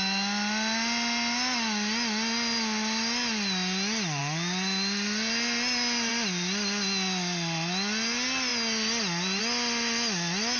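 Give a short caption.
Two-stroke petrol chainsaw running at full throttle while cutting into a thick tree trunk, its engine note dipping again and again as the chain bogs under load in the wood.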